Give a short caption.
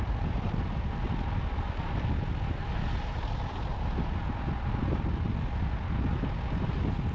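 Wind buffeting the microphone of a bike-mounted action camera while riding a road bike, a heavy steady rumble.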